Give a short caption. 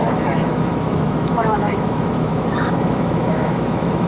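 Steady low rumble of running fire apparatus engines and pumps, with a faint steady whine above it. Indistinct distant voices come and go.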